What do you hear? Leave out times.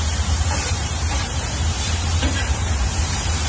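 Sliced steak, peppers and onions sizzling on a hot flat-top griddle.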